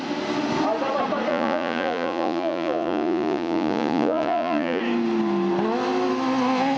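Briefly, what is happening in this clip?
Several 1600-class autocross buggies racing together on a dirt track, their engines revving high and dropping over and over. The overlapping engine notes keep sweeping up and down.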